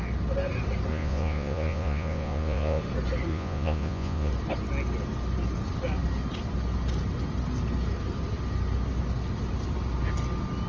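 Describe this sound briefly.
A steady, low engine drone from fire-ground equipment running throughout.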